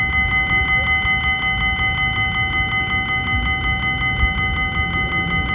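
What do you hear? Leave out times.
Electric warning bell at a tramway crossing ringing continuously with a rapid, even rattle of strikes, signalling an approaching tram.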